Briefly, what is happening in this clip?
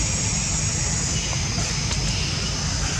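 Steady, high-pitched drone of insects in the trees.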